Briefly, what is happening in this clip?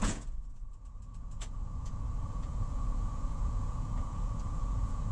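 The 2004 GMC Savana 3500's 6.0-litre V8 idling steadily.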